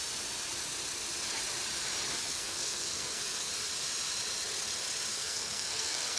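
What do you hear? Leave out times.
Steam hissing steadily as it vents from a two-cylinder steam towing winch, with no beat of the engine running.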